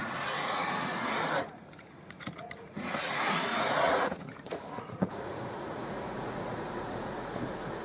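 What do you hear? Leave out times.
Utility knife drawn through thick leather along a steel ruler.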